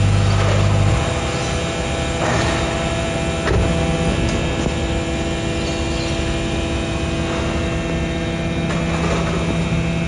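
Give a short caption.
Steady electric hum from a BYD electric garbage truck, several steady tones at once.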